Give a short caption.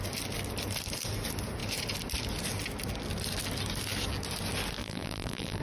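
Plastic bubble wrap around a screen panel crinkling and crackling as it is handled, with scattered sharp clicks. A steady low hum sits underneath.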